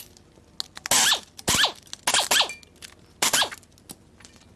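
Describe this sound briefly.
Air-powered wrench spinning exhaust manifold nuts off the studs of a Mazda 2.3L MZR turbo cylinder head, in about six short trigger bursts, each ending in a falling whine.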